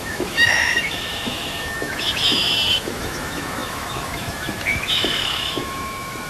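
Film soundtrack ambience: four short, shrill bird-like calls over several long, steady held tones, with faint soft taps underneath.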